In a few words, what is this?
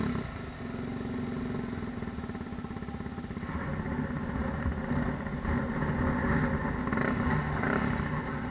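motorcycle engine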